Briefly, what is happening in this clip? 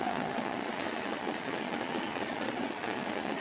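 An Indian Railways WAP-7 electric locomotive sounds its horn on approach.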